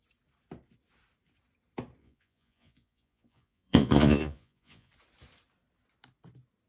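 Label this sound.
handling noise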